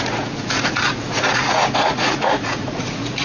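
Scissors cutting through thin origami paper: a run of faint, short, irregular snips.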